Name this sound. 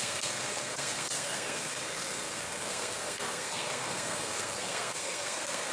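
wood and bamboo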